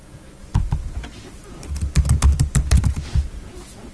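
Typing on a computer keyboard: a couple of separate key presses, then a quick run of keystrokes about two seconds in as a word is typed.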